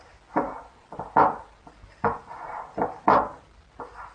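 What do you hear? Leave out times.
A soft mixture of boiled mashed potato and shredded chicken being squeezed and mashed by hand in a bowl.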